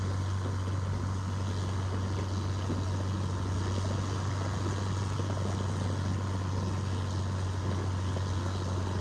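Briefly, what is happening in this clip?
Boat engine running at a steady pace as the boat travels.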